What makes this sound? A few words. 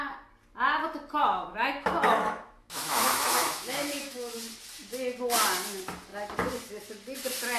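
aluminium foil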